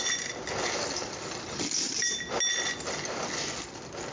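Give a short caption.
Dry Chex cereal pouring from a bag into a stainless steel measuring cup and tipped into a stainless stock pot: a dry rattle of pieces on metal in repeated bursts, several with a light metallic ring.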